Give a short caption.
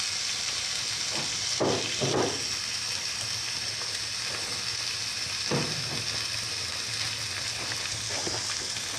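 Onion, garlic, tomato and fenugreek leaves sautéing in oil in a pan, a steady sizzle that slowly dies down.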